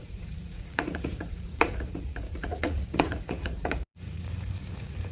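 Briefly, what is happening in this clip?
Spatula stirring flaked tuna into a thick tomato sauce in a frying pan, with irregular clicks and scrapes against the pan over a low sizzle of the simmering sauce.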